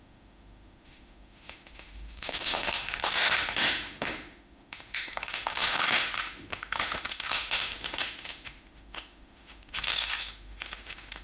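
Crinkling of a folded paper insert and the plastic toy capsule of a Kinder Joy egg as it is pulled open and the small plastic Smurf parts are tipped out, in three spells of crinkling with small plastic clicks between.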